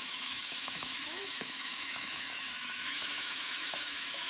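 Seasoned pork pieces sizzling as they land in hot coconut oil in a pressure cooker, a steady frying hiss. A few light knocks of a wooden spoon against the metal bowl and pot as the meat is scraped in.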